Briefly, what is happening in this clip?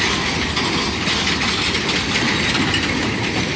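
Freight train cars (lumber flatcars and gondolas) rolling past: a steady rumble with wheels clicking over the rail joints.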